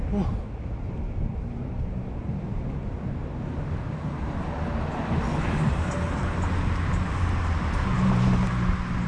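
A car approaching and passing close by, swelling in the second half, over a steady rumble of inline skate wheels rolling on asphalt and wind on the microphone.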